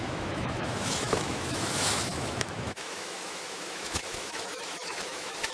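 Deer hide pushed into a bucket of egg-and-oil tanning solution and worked by hand, wet squelching and small clicks over a steady hiss, with a louder rush of noise about a second in.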